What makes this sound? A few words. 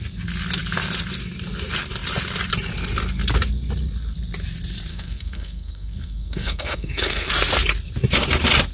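paper wrapper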